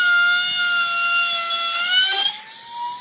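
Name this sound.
trim router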